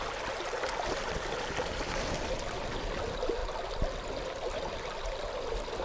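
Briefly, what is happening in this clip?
Shallow creek water running steadily and faintly as a soft Sawyer Squeeze pouch fills in the current.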